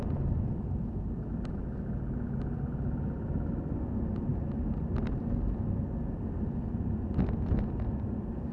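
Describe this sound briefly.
A car heard from its own dashboard camera while driving slowly: steady engine and tyre rumble.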